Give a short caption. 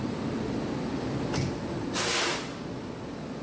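Electric locomotives standing at a platform with their machinery running steadily.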